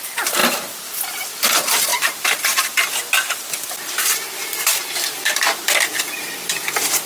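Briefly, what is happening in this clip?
Irregular clanks, knocks and scrapes of the rusty sheet-metal hopper of a small grain crusher being handled and moved about.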